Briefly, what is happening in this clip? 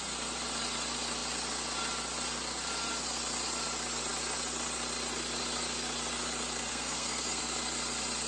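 Kohler gasoline engine of a portable bandsaw sawmill running steadily under load while the band blade saws a board from a squared cant.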